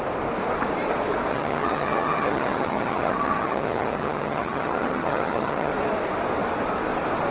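River water rushing steadily over a rock ledge and through shallow rapids.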